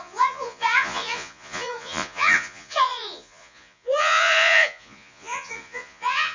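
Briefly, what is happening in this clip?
A child's high-pitched, excited shouts and squeals as he unwraps a big present.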